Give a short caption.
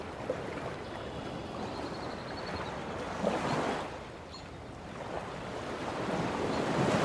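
Background recording of ocean waves washing in and drawing back: a steady hiss that swells and fades.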